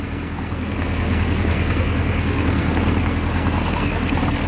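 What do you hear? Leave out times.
Electric starter cranking the 1959 Case 800 tractor's diesel engine, turning it over at a steady, even pace without firing.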